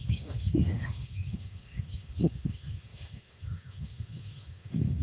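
Small birds chirping over a low, uneven rumble of wind on the microphone, with a few soft thumps.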